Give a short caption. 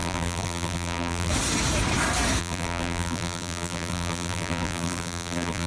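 Lister D single-cylinder stationary engine running, driving a Mather & Platt water pump and air compressor set.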